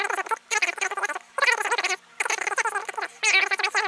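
A voice sped up and raised in pitch into squeaky, chipmunk-like chatter, in bursts of under a second with short pauses.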